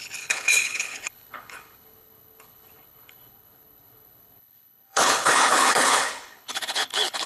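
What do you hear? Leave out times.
Arcdroid CNC plasma cutter's torch cutting steel plate.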